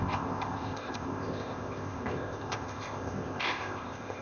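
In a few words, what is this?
street traffic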